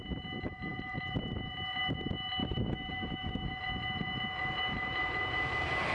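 Dutch level-crossing warning bells ringing steadily as a continuous metallic tone while the barriers are down. From about five and a half seconds in, the rushing noise of an approaching Stadler FLIRT electric train grows louder over the bells.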